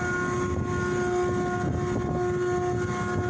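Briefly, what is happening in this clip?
A vessel's engine machinery running steadily, a loud drone with a steady whine held on one pitch, while strong wind buffets the microphone.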